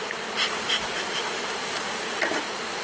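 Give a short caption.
A crowded colony of honeybees humming steadily over an open hive box.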